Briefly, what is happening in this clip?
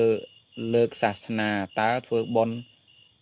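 A man preaching in Khmer, in short phrases with brief pauses, over a steady high-pitched tone that runs throughout.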